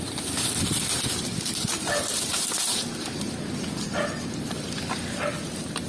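Close rustling of vine leaves and dry grass, with a couple of sharp knocks about a half and two and a half seconds in as the plant is handled. A few short animal calls, each falling in pitch, sound faintly in the background about two seconds apart.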